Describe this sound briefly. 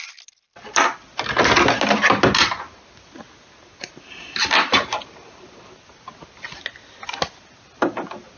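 Plastic embroidery hoop being unclipped and lifted off a Husqvarna Viking embroidery unit: several bursts of clicks, knocks and rustling.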